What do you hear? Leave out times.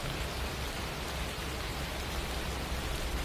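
Steady rain falling, an even hiss of many drops with a low rumble underneath.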